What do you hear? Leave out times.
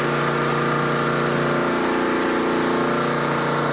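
Gas-engine pressure washer running steadily under load, with the hiss of the single-nozzle wand's water jet blasting loosened dirt off the concrete. The engine note wavers slightly now and then.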